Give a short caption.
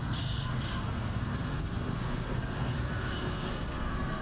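Steady engine and road noise from riding a scooter through busy street traffic.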